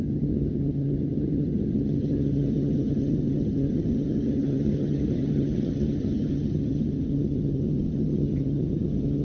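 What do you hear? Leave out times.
Ocean surf breaking and washing up the beach, under a steady low rumble of wind buffeting the microphone.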